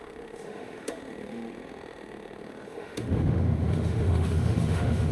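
Kuppet portable washing machine's wash motor and pulsator: a quieter pause with a light click about half a second in, then a sharper click about two and a half seconds in as the motor starts again, churning the water and clothes with a loud low rumble. The pause and restart are the wash cycle stopping and reversing the spin direction.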